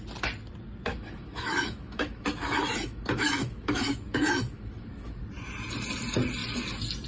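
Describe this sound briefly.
Kitchenware clattering.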